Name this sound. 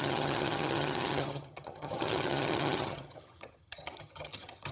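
sewing machine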